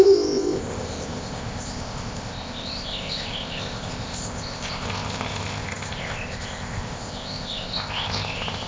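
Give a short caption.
Forest ambience.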